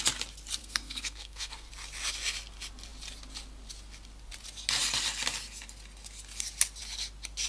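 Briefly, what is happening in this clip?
Folded paper triangle modules rustling and crinkling in short, irregular scrapes as they are handled and pushed into the pockets of a modular 3D origami model.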